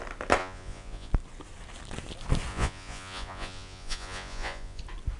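Eating noises: chewing, and the rustle and tear of a paper tissue being pulled out and wiped across the mouth, with a few light clicks and knocks.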